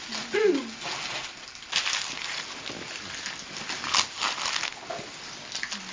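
Wrapping paper and gift packaging crinkling and rustling in irregular bursts as a present is unwrapped and handled.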